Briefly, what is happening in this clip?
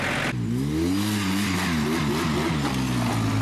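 The John Deere 110 backhoe's engine runs briefly.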